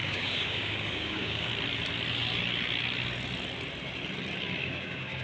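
Steady mechanical drone, as of an engine or motor running, with a continuous hiss and a low hum, and a couple of faint clicks.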